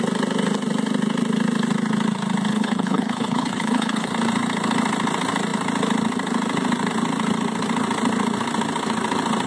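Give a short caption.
1958 Johnson QD19 10 hp two-stroke outboard idling smoothly and steadily in gear, its propeller churning the water in a test tank.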